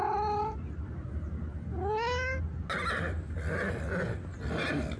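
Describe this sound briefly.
A series of animal calls and bird chirps over a steady low hum.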